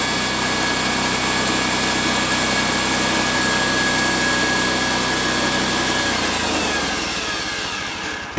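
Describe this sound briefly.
Gas engine of a bandsaw sawmill idling.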